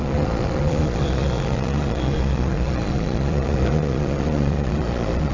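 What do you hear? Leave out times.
1:14-scale RC Volvo excavator working, with a steady whine that wavers slightly in pitch over a constant low hum, and a few faint short chirps.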